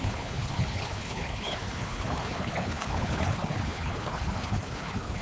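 Shallow river running over a gravel bed, a steady watery hiss, with wind rumbling on the microphone.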